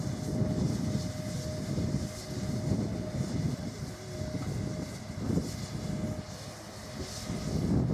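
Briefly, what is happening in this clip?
Coaling a steam locomotive's tender from a lifted bulk bag.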